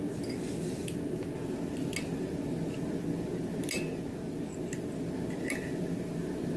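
A few light clicks and taps as fingers work the thread through the metal thread guide and tension discs of a Singer Style-o-Matic 328 sewing machine, the sharpest about four seconds in, over a faint steady low hum.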